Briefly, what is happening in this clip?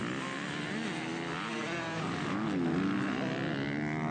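Several motocross bikes' engines racing around the track, their overlapping notes rising and falling as the riders open and close the throttle.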